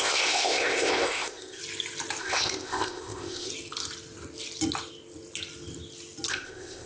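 Dry rice grains poured into a glass bowl, a steady hiss that stops about one and a half seconds in. Then a hand swishes and rubs the rice in water, with small scattered splashes and clicks.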